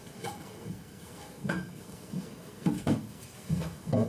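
A short wooden board knocking and clattering against storage cabinets as it is fitted into the gap between them: a handful of irregular sharp knocks, the loudest near the end.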